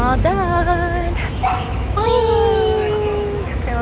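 A woman's voice making two long, wavering, drawn-out vocal sounds, the second held for over a second, over a low rumble.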